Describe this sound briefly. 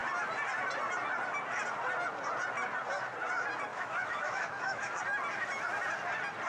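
A large flock of geese honking continuously, with many calls overlapping into a dense, unbroken chorus.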